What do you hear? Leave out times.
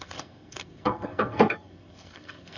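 Metal-backed track brake pad clicking and scraping against the rear brake caliper as it is slid into place, a series of short irregular clicks.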